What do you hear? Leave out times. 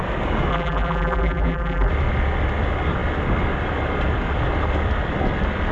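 Motorcycle engine running at a steady cruise, mixed with wind rush and tyre noise on a gravel road.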